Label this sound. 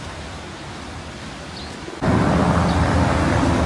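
outdoor ambience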